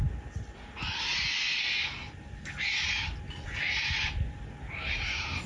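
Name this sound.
wombat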